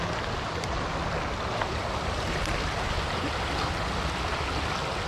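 Shallow stream running over stones in a riffle: a steady rushing of water, with a couple of faint clicks.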